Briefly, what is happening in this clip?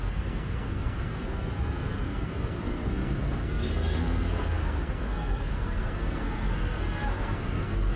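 Busy city road traffic.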